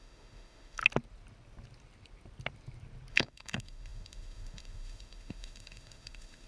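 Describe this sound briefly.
Water sloshing and gurgling around a waterproof camera held at and just below the sea surface, with a low underwater rumble and scattered sharp clicks and knocks.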